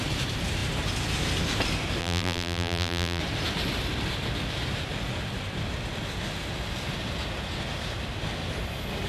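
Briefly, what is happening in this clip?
Freight cars of a long train rolling past at close range: a steady rumble of steel wheels on the rails, with clicking as the wheels cross rail joints.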